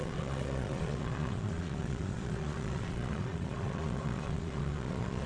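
Portable electric concrete mixer running, with a steady motor hum over a low rumble from the turning drum.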